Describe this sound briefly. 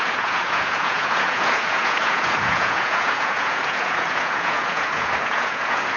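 Audience applauding.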